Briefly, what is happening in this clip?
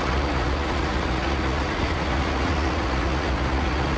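Large diesel farm tractor engines running steadily and loudly, with one steady tone held over the engine noise.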